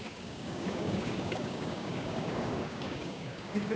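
Steady rushing noise with a low rumble that swells through the middle, then a man's voice breaks in just before the end.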